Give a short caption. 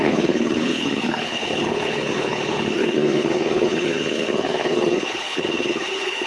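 Electric hand mixer running, its beaters whipping egg whites and sugar into meringue that is reaching stiff peaks: a steady motor whine whose level wavers as the beaters move through the bowl.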